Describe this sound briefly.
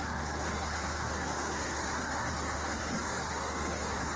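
Water of a shallow rocky creek running over stones, with a steady low engine drone underneath.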